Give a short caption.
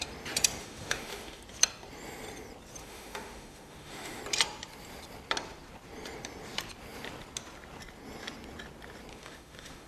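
Hand work on small metal fittings: sharp metallic clicks and light scrapes as an engine's oil gauge and its line are undone and lifted away.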